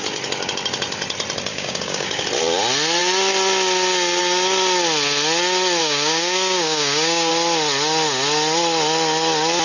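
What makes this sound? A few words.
chainsaw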